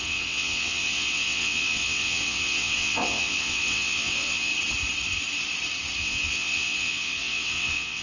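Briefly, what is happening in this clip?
Sawmill machinery running with a steady high whine.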